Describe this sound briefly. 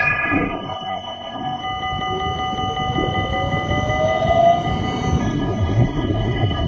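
A Siemens Combino tram pulling away and passing close by.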